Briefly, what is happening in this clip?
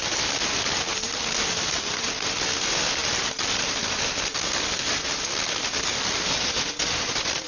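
High-velocity dog dryer blowing air through its hose into a standard poodle's coat: a steady rush of air with a faint wavering motor hum and scattered crackles.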